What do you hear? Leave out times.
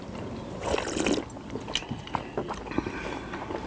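Sujeonggwa (cinnamon punch) being ladled from a glass serving bowl into small glass bowls: liquid pouring and dripping, with sharp clinks of the metal ladle against the glass now and then.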